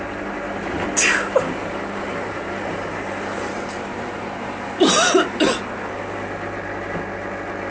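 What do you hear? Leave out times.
Indesit front-loading washing machine running a wash, a steady hum with the towel and water turning in the drum.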